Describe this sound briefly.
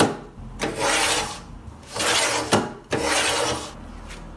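Olympia rotary paper trimmer cutting a stack of printed card.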